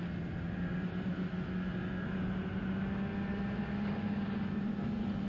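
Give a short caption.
Snowmobile engine idling.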